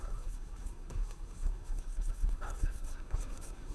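Pen stylus scratching across a graphics tablet's surface in a run of short, quick drawing strokes.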